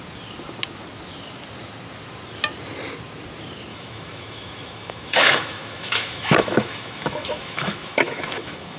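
A bow being shot: a loud sharp crack about five seconds in, the bow knocking against the camera arm on release, followed about a second later by a second sharp knock and a few lighter clicks.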